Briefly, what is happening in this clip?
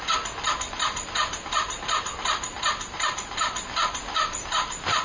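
Homemade tin-can Stirling engine with a balloon diaphragm and CD flywheel running on a tea light's heat.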